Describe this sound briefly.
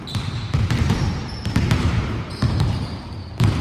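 Several basketballs bouncing on a hard sports-hall floor, the thuds irregular and overlapping, ringing in the large hall. Short high squeaks come and go over the bouncing.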